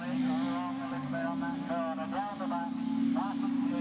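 Autograss race car engine running hard at steady high revs, one sustained engine note, with a man's voice talking over it.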